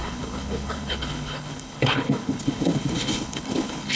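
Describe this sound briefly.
Cardstock being handled by hand.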